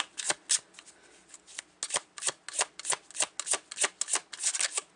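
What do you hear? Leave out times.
A tarot deck being shuffled by hand.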